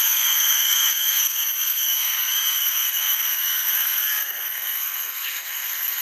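Steady, high-pitched buzz of insects shrilling in the trees, a little quieter for the last couple of seconds.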